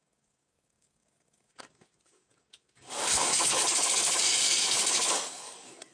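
A small motorized air tool used on an AirPod's speaker grille: a few light clicks, then a loud rush of air with a fast motor flutter in it. The air rush starts a little past two and a half seconds in, holds for about two and a half seconds, and tails off.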